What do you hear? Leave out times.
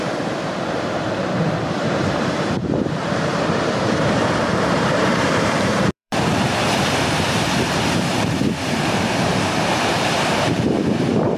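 Ocean surf breaking and washing ashore in a steady rush, mixed with wind on the microphone.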